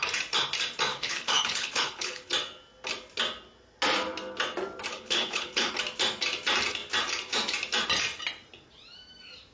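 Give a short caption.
Metal-on-metal clicking and clattering as a worn ball bearing is worked off an electric motor's rotor shaft in a steel bench fixture.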